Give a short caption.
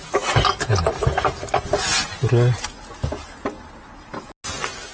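Metal parts being handled and shifted by gloved hands: scattered light clicks and knocks, with a few short low mutters from the man in between.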